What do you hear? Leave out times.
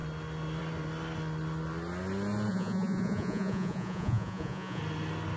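Snowmobile engine running steadily as the machine drives along a snowy trail.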